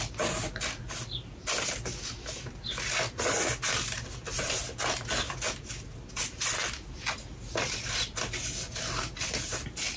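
Scissors cutting a paper pattern piece into strips: faint, irregular snips with paper rustling as it is handled.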